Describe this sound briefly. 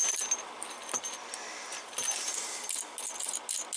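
Light metallic clicks and clinks of a PL259 coax connector being handled.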